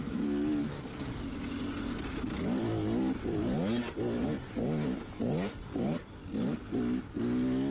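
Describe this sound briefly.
Off-road motorcycle engine revving hard, its pitch rising and falling again and again as the throttle opens and shuts, with short drops in level. Sharp knocks and clatter from the bike over the trail come through again and again.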